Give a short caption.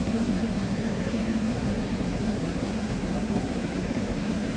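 Steady low hum with a soft, even hiss: the room's background noise, with no chewing or chopstick sounds standing out.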